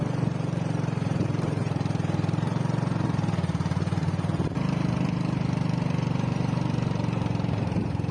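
Small motorbike engine running steadily with a rapid even pulse as the bike is ridden along a rough dirt track. The note changes a little about four and a half seconds in.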